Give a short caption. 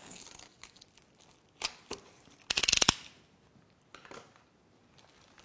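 Clear plastic wrapping being torn and pulled off plastic case panels.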